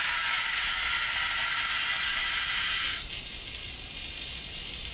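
Hasbro Blazing Team Vortex Spin plastic yo-yo spinning at the end of its string with a steady, super noisy whir, which the owner takes for its one-way outer cap spinning. About three seconds in the noise cuts off suddenly and it goes quiet.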